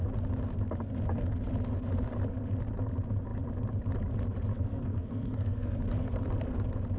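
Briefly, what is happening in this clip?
Mountain bike riding fast down a dirt trail, heard from a camera mounted on the rider or the bike: a steady low rumble of tyres and wind on the microphone, with scattered clicks and rattles from the bike over bumps.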